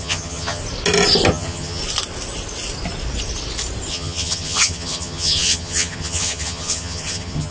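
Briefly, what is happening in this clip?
Chef's knife slicing an onion on a bamboo cutting board.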